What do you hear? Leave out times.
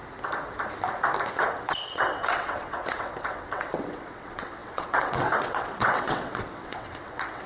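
Table tennis ball clicking sharply off bats and table in quick irregular runs.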